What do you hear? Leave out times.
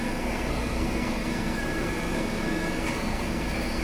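Scania K320UA bus's diesel engine running steadily at a low, even note.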